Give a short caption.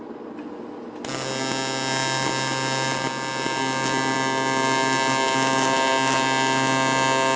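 AC TIG welding arc on cast aluminum, with filler rod being fed into a crack.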